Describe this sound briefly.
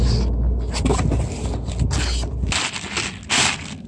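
Cardboard box being opened and its plastic-wrapped contents handled: irregular scraping of cardboard flaps and crinkling plastic.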